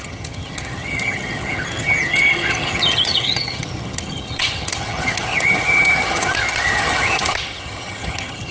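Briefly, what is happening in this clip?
Small woodland campfire crackling, giving scattered sharp pops and cracks, while songbirds sing in short chirping phrases.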